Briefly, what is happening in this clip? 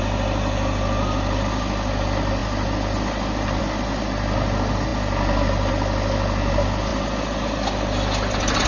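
Diesel engines of a JCB backhoe loader and a Massey Ferguson tractor idling, a steady low drone that holds an even pitch throughout.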